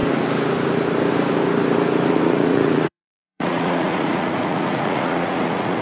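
Steady outdoor background noise, hiss-like, with a faint low hum in the first three seconds; it drops out to complete silence for about half a second around three seconds in, then the steady noise returns.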